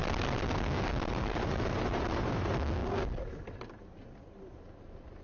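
Loud rushing and rumbling of a car in a crash, heard from inside the cabin. It drops off sharply about three seconds in, leaving a few faint knocks and rattles.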